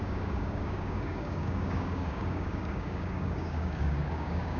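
Wind rumbling steadily on the microphone during a gusty spell.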